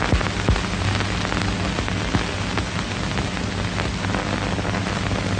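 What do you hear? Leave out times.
Steady hiss with a few sharp crackles and a low electrical hum underneath: the surface noise of an old film soundtrack.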